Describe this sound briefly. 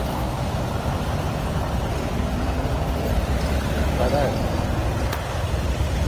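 Motorcycle engine running steadily at low speed while filtering through dense traffic, with the rumble of the surrounding buses and cars around it.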